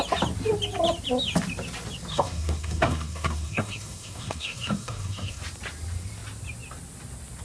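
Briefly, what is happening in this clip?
Chickens clucking.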